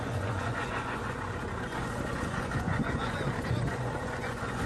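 Boat engine running steadily, a low drone under a rushing noise of wind and water.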